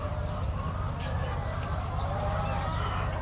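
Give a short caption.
Chickens clucking and calling, many short wavering calls overlapping, over a steady low rumble.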